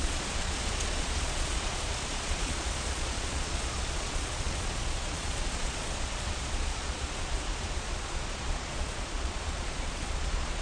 Tempelhofer Feld, Berlin, Deutschland - mid autumn, light wind
place revisited, end of October. Crows start to gather in the hundreds (can't be heard in this recording...)
(Sony PCM D50, DPA4060)
Berlin, Germany, 27 October 2018